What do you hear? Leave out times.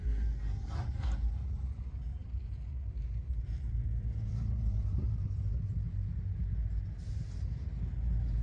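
Lowered mini trucks cruising past on the street: engines running and tyres on the road, under a deep low rumble throughout.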